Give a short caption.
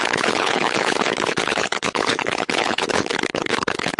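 Heavy wind buffeting on a microphone held out of a car window at highway speed, harsh and crackling with brief dropouts.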